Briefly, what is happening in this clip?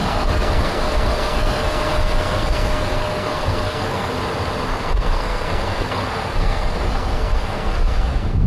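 John Deere 8370RT track tractor's diesel engine running as it pulls a Kinze 1500-bushel grain cart past on rubber tracks: a steady, loud machine noise.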